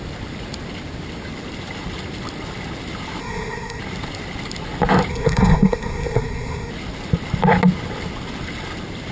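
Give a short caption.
Water washing against the hull of a Hobie Cat catamaran under sail, a quiet steady wash broken by a few sudden louder hits.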